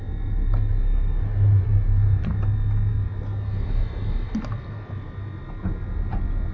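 A low, uneven rumble runs throughout, with a few light clicks spaced a couple of seconds apart.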